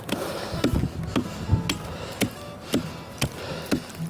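An axe chopping into a wet downed log, notching a back cut: seven sharp strikes about two a second, starting about half a second in.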